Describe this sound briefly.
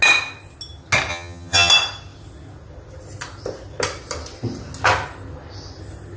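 Kitchen dishes and utensils clinking.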